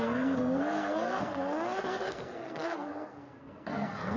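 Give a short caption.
Drift cars' engines revving hard, the pitch swinging up and down over and over, with tyres screeching as the cars slide.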